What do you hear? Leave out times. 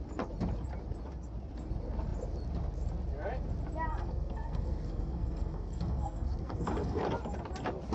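Toyota FJ40 Land Cruiser crawling over a rocky trail, heard from inside the cab: a steady low engine rumble with frequent knocks and rattles from the body and running gear as it lurches over the rocks.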